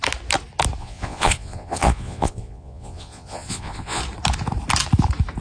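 A dog nosing and bumping a camera that sits low on the floor: a string of irregular sharp knocks and taps against the microphone, with a louder low thump near the end.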